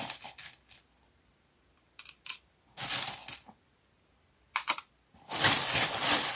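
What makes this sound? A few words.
metal charms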